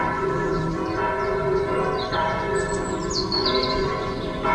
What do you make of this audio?
Soundscapes > Urban
Many bells - church - wedding
Many bells from a little church in France.